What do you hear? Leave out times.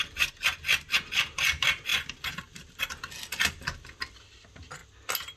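Socket wrench turning off the half-inch nut that holds a can capacitor to a steel radio chassis.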